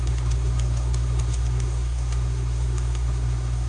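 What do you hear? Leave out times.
Computer mouse clicking lightly and irregularly, stepping through radar frames, over a steady low electrical hum.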